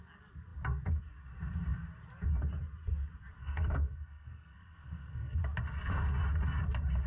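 Quarter midget race car at speed, heard through a GoPro: a heavy low rumble of the small engine and wind buffeting on the microphone, surging up and down, with several sharp knocks.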